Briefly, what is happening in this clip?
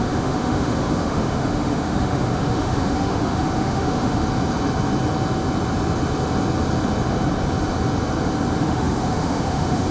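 Steady running whine and rumble of a parked Bombardier CRJ900 jet airliner.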